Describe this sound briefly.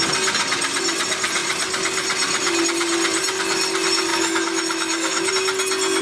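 A freight train of tank wagons creeps to a halt with its brakes applied, making a loud steady grinding with squealing tones from the brake shoes and wheels.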